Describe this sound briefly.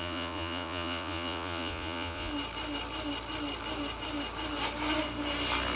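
ALIGN TB70 electric RC helicopter spooling up.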